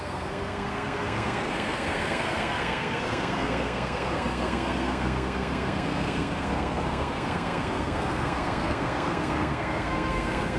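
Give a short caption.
Busy road traffic passing close by: cars, minibuses and trucks running past in a steady stream.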